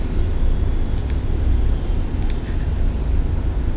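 Computer mouse clicking a few times: a close pair about a second in, one near the middle and one near the end, over a low steady hum.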